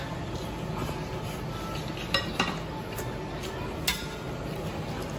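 Utensils clinking against porcelain bowls at a meal: a few sharp clinks, two close together about two and a half seconds in and another near four seconds, over steady low background noise.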